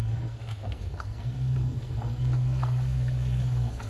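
Ferrari 488 Spider's twin-turbo V8 running at low revs as the car pulls slowly away, a steady low engine note. The note rises a little and gets louder about halfway through, then eases off near the end.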